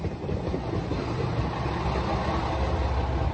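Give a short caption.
Moka Railway diesel railcar passing close by on the next track.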